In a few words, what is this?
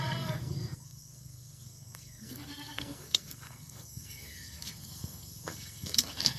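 goat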